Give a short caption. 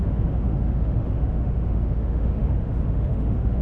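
Steady in-cab noise of a truck cruising at motorway speed: engine drone and tyre and road rumble, heaviest in the deep low end.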